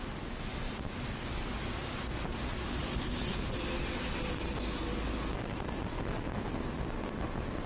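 Manual-transmission car under way, heard from inside the cabin: a steady rush of road and wind noise over a low engine rumble, growing a little louder a few seconds in.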